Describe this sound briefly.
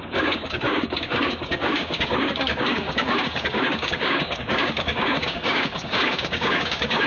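Old Ruston Hornsby 22 HP diesel oil engine running steadily, with a rapid, even clatter of knocks from its working parts.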